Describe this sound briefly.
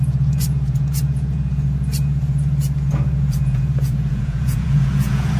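Rapid repeated pumps of a trigger spray bottle spraying oil over the grill's metal interior, heard as quick ticks and spritzes. Under them runs the steady low rumble of a vehicle engine.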